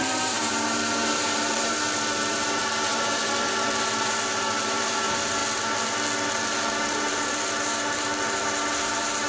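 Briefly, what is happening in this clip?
Robotic MIG/MAG arc welding: the welding arc burns continuously, a steady hiss with a constant humming tone under it.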